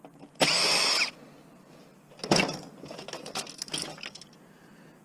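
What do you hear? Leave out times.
Cordless drill driving screws out of TV circuit boards and sheet-metal shielding.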